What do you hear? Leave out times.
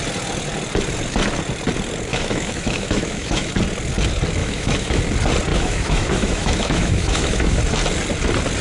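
Mountain bike rolling down a cobbled, stone-paved lane: a steady low rumble from the tyres on the stones.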